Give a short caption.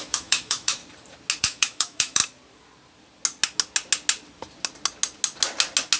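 Small hammer tapping a metal rod held against an electric fan motor's end housing.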